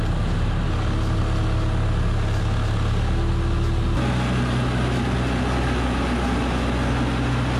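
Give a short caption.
Caterpillar mini excavator's diesel engine running just after start-up as the machine tracks out of the garage.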